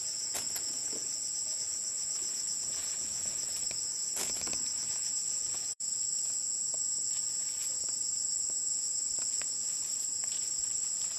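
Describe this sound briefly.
A steady, high-pitched chorus of insects that runs without a break, with a few faint taps now and then.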